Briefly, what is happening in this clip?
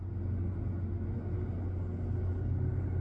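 Motorboat engine droning as a cabin cruiser moves past the raised bascule drawbridge.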